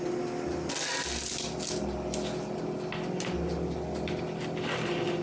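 Metal spatula scraping and lifting baked cookies off a parchment-lined baking sheet and setting them on a wire cooling rack: light scrapes and small clicks, with a louder clatter about a second in. A low steady hum runs underneath.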